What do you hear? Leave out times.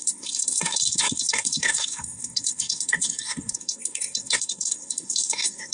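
Hot oil in a wok sizzling and crackling with many small pops after a batch of kaffir lime leaves has been fried.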